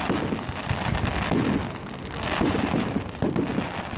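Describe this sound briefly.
Aerial fireworks shells bursting one after another, irregular sharp bangs with crackling, over crowd voices.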